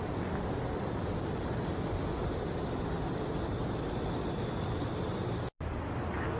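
Steady outdoor background noise with a low rumble, cut off briefly about five and a half seconds in.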